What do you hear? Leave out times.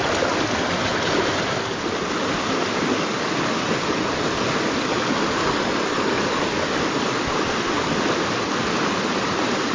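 Small rocky creek running over a riffle, a steady, even rush of water.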